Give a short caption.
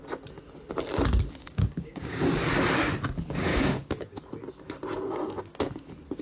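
Shrink-wrap being cut and torn off a metal card briefcase with a utility knife: bursts of tearing and crinkling plastic between quieter handling, with a couple of sharp knocks against the case.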